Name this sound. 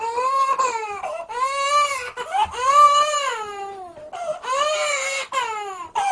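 toddler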